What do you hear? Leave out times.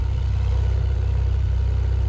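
Zenith STOL 750's piston engine and propeller running at low power as the plane taxis on grass.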